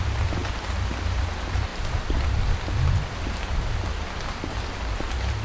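Steady rain, with many single drops ticking, on a large umbrella, over a low rumble.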